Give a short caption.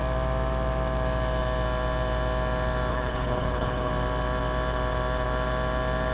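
Model aircraft's motor and propeller heard from on board in flight: a steady, high-pitched hum with several overtones.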